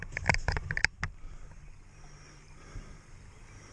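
A quick run of sharp taps and splashy clicks in the first second or so, as a trout thrashes in a landing net and the net and gear are handled. After that there is a quieter, low rustle of handling.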